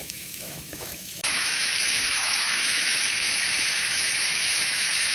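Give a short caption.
Chunks of lamb with onion and garlic sizzling in a frying pan.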